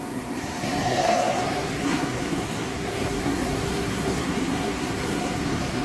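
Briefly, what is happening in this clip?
Emmegi Diamant 7700 four-axis CNC machining centre cutting, with its spindle whining on a steady pitch and coolant mist hissing.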